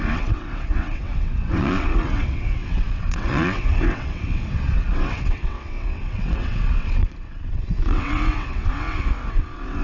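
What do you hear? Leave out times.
2023 Kawasaki KX250F's single-cylinder four-stroke engine under race throttle, its pitch climbing and falling repeatedly as the rider accelerates, shifts and backs off, with wind rushing over the chest-mounted microphone.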